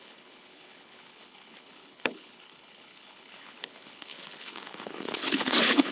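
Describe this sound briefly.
Rustling and crinkling from gloved hands handling gear in a plastic bucket.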